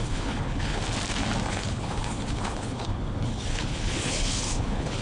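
Hands pressing into and squeezing a pile of crushed pink gym chalk powder, a soft crumbly crunching hiss that swells louder about one and a half seconds in and again about four and a half seconds in.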